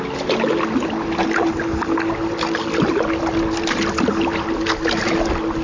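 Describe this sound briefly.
Kayak paddling: paddle blades dipping into the river and splashing, with frequent short splashes and drips.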